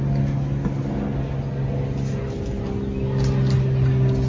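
Steady low machine hum at an even level, with a few faint light clicks in the second half.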